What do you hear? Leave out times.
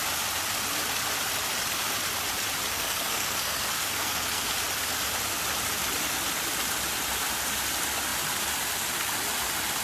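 Small waterfall splashing down over rocks into a pond: a steady rush of falling water.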